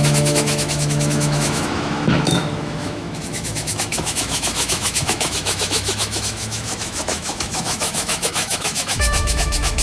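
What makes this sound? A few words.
shoe brush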